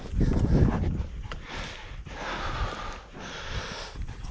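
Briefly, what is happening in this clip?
A horse walking on a sandy dirt track, its hoofbeats clip-clopping.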